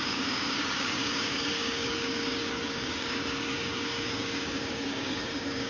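Scale MD600N RC helicopter running steadily in a low hover: its model gas turbine gives a constant high whine over the even rush of the main rotor and the electric ducted fan in the tail boom, the fan throttled back to 20% to cut its current draw.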